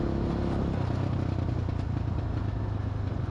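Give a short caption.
Engine of a homemade vehicle running as it drives.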